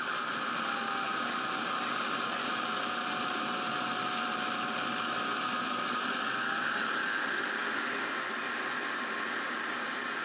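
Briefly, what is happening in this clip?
Wren 75 KPro model jet turbine running with a steady whine.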